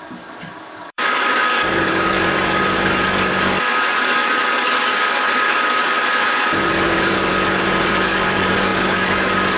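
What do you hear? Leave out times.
Milling machine running with a spiral end mill cutting a helical thread groove into a silver-steel gear-hob blank. It is a steady machine whine with a high, even tone.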